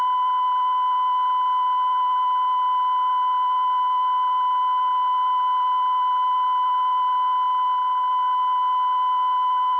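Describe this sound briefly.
Television test-card line-up tone: a single steady 1 kHz tone, held unbroken, with a faint hiss beneath it.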